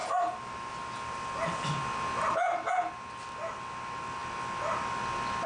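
Dogs barking in short, sharp barks, mostly in pairs: twice right at the start, twice a little under halfway through, and once more near the end.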